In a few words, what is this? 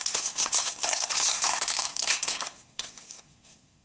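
pack wrapper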